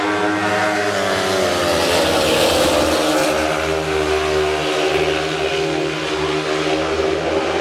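Speedway racing motorcycle engines running hard, their pitch rising and falling with the throttle, swelling to their loudest about two and a half seconds in.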